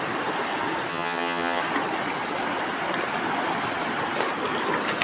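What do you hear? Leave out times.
Steady rush of a fast-flowing, shallow river running over stones.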